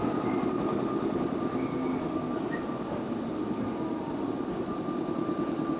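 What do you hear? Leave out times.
JR West 105 series electric train standing at the platform, its under-floor auxiliary machinery running with a steady whine.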